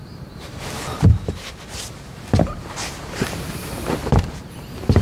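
Footsteps of a person in boots walking across a wooden floor: four heavier steps at uneven spacing, with a few lighter ones between.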